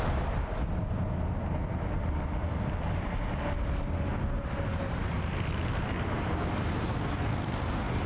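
Jet engine noise from a Volaris Airbus rolling out on the runway after landing: a steady low rumble, with the higher hiss dying away in the first second.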